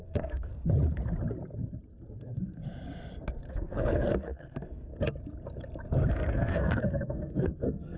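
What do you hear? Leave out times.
Boat hull being scrubbed underwater by hand with a cleaning pad: an irregular, continuous scraping rasp as the growth is worked off the bottom, with the gurgle of scuba exhaust bubbles now and then.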